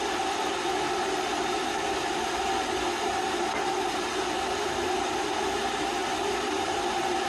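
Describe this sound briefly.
Electric kettle heating toward the boil, a steady rushing hiss.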